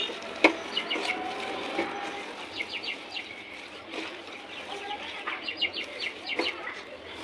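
Hand tossing and squeezing shredded raw cabbage with spices in a metal pan: crisp rustling and crunching in short clusters.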